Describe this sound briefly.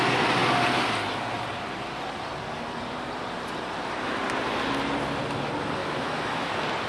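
Road traffic at slow speed.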